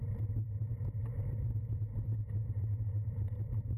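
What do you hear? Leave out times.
Loud, steady low rumble and hum of a bicycle ride, picked up by a handlebar-mounted GoPro Hero 2: road vibration and wind noise as the bike rolls along a wet paved path.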